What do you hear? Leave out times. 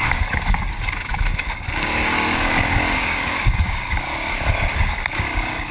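Yamaha WR450F's single-cylinder four-stroke engine revving up and down repeatedly while racing off-road, with frequent sharp knocks over rough ground.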